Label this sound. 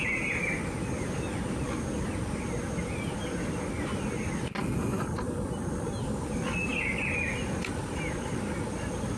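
bird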